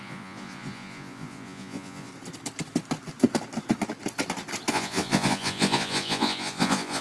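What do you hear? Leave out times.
Rapid hoofbeats of a ridden Icelandic horse on a dirt track.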